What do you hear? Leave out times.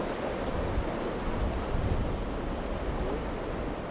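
Rough surf breaking and wind gusting on the microphone: a steady rush of water with uneven low rumbles from the wind.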